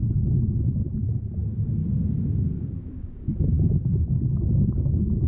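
Scuba diver's breathing through a regulator, heard underwater: a low rushing noise with fine crackle, which eases off briefly a little past two and a half seconds in and then returns.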